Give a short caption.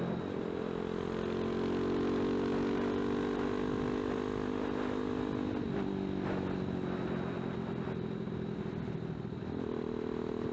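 Zongshen ZS190 single-cylinder four-stroke engine of a Grom-clone motorcycle running under way at steady revs.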